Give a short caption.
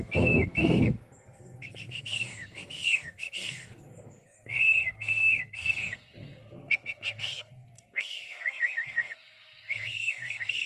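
High whistled notes, each a short arched note, repeated in quick runs of two to four with gaps between runs.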